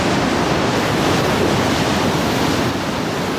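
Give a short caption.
Ocean surf breaking on a beach.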